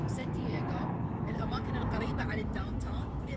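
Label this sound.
engine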